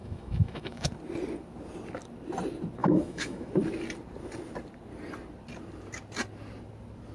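Rear door of a Ford F-150 pickup being opened: one solid latch clunk about two and a half seconds in, amid small clicks and rustles of handling.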